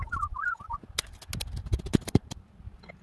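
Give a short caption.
Hatchet chopping and snapping off dead lower branches of a spruce.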